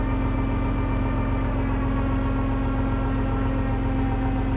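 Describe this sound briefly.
Tow truck engine running steadily with its PTO engaged for the hydraulics, with a steady hydraulic whine over the low engine drone.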